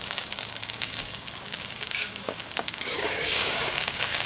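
Sugar poured from a steel bowl into water in an aluminium wok, heard as a fine scatter of small ticks from the falling grains. About two and a half seconds in, a metal spatula starts stirring the sugar and water, swishing it round the wok.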